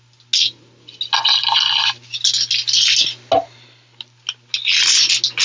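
Metal pin-back buttons clinking and rattling against one another as a handful of them is sorted through, in short bouts of clatter, with one sharp single clink a little past the middle.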